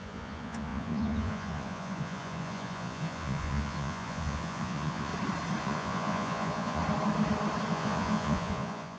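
Electric passenger train passing on the rails with a steady rumble and hiss that grows slowly louder, then cuts off suddenly near the end.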